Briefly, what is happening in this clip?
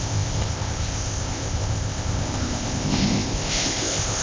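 Honda S660 with the top off, driven at highway speed.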